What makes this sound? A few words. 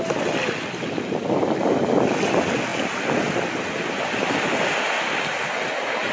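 sea waves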